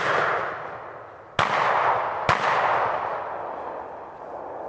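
Three gunshots, each echoing and fading off over a couple of seconds: the first about a fifth of a second in, the second about a second and a half later, the third under a second after that.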